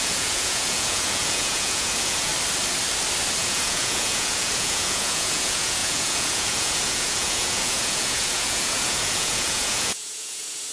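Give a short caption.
Steady hiss of air blowing chips off a part being milled.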